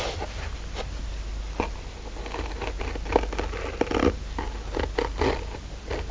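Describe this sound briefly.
Fingernails slowly scratching the textured woven fabric of a hard Polaroid sunglasses case.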